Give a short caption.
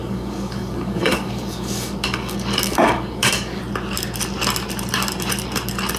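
A wooden rolling pin on a wooden pastry board: a few knocks.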